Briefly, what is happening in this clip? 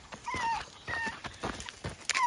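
Puppy giving short, high chirping yips, about six of them, while running, over footsteps crunching on gravel.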